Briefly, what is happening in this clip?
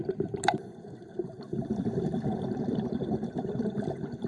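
Underwater breathing through a scuba regulator.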